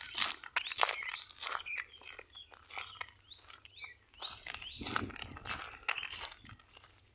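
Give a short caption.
Footsteps crunching on a dry dirt and gravel trail, with two denser stretches of crunching. Over them, birds call in quick runs of three to five short rising chirps, repeated several times.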